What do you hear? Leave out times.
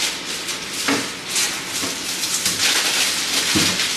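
Kitchen handling noise: plastic food packaging crinkling and produce and small items knocking on the counter.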